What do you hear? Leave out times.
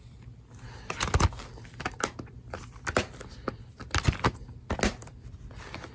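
Plastic Blu-ray case handled and clicked shut: a run of sharp plastic clicks and taps.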